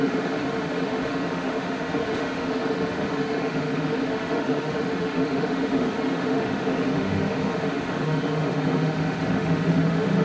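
Steady mechanical whirring hum with a constant drone and an even background hiss.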